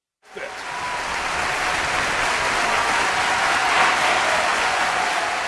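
Applause from a crowd clapping. It starts abruptly about half a second in and carries on steadily at an even level.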